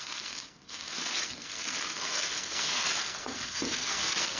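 Tissue paper crinkling and rustling as it is pulled open and unwrapped by hand, with a short lull about a second in. Two soft knocks come a little after three and a half seconds in.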